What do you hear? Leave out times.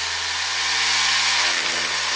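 Corded electric drill boring a hole through a glazed floor tile into the floor beneath, the motor running steadily under load.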